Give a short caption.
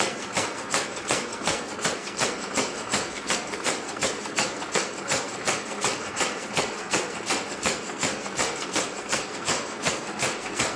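Mechanical power hammer running in a steady rhythm.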